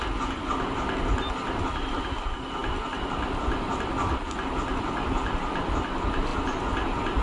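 Steady rumbling background noise with a faint regular ticking running through it.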